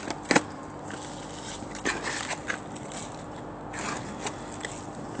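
Potting compost and a plastic plant pot being handled while a seedling is potted up: light crackling and scraping rustles, with one sharp knock about half a second in.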